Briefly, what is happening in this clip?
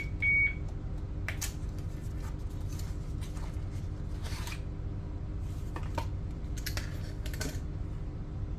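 Packaging being handled: scattered clicks and rustles of cardboard and plastic as a utility knife slits a small box's seal and a plastic case is opened, over a steady low hum.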